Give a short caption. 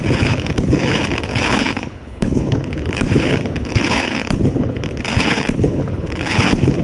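Absolute Fireworks 'Rolling Thunder' consumer cake, 150 shots from 30 mm tubes, firing in rapid sequence.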